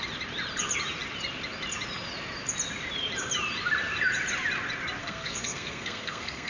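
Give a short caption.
A chorus of several wild birds chirping and calling, many short overlapping calls, over a steady thin high-pitched tone.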